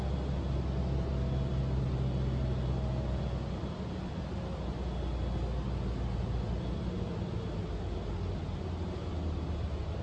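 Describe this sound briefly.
Inside a moving city transit bus.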